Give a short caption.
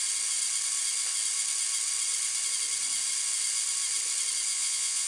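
LEGO Mindstorms NXT servo motors running, a steady high-pitched whirring gear whine as the robot drives its lifting mechanism.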